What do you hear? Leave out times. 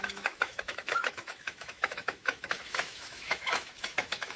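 A dog and chickens eating raw rice off a corrugated roofing sheet: a quick, irregular patter of sharp clicks and crunches from pecking beaks and chewing.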